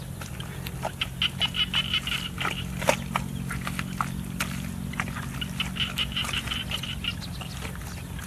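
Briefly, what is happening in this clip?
Hands digging and squelching through wet mud, with scattered short clicks and knocks.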